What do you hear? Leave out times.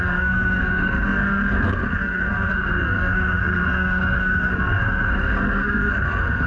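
Rotax Max 125cc two-stroke single-cylinder kart engine running at racing revs, heard onboard.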